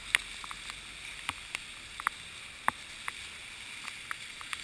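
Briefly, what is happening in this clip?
Handling noise of a hand-carried camera: many irregular sharp clicks and scuffs over a steady hiss.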